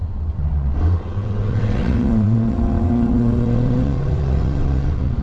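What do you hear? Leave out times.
Diesel pickup engine running through an exhaust stack, heard from inside the cab.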